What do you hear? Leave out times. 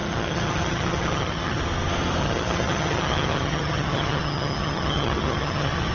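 Electric brushless motor and propeller of a small foam delta-wing RC plane droning steadily, heard through the onboard camera's microphone with wind rush over the airframe.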